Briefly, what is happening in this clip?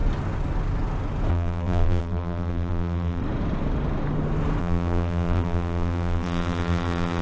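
Car driving through city traffic: steady road and engine noise.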